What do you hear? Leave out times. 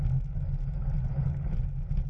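Steady low rumble of a mountain bike rolling over a snowy, leafy trail, heard from a camera riding on the bike: tyre and wind noise, with a few sharp knocks as the bike hits bumps.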